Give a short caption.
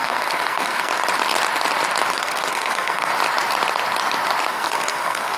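Work train of flat wagons loaded with track panels rolling past at a distance: a steady hiss of wheels on rail with many light clicks and rattles, slowly fading as the train draws away.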